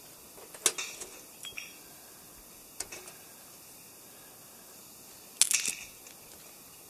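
Bow saw being set down on a log: a sharp metallic clink and rattle from the blade about half a second in, followed by a few lighter knocks. About five and a half seconds in comes a louder short clatter of knocks as the cut maple round is handled.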